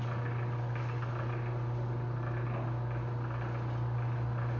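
Electric fondant sheeter's motor running with a steady low hum.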